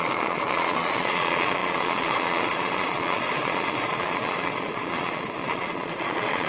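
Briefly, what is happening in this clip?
Handheld propane torch burning with a steady rushing hiss.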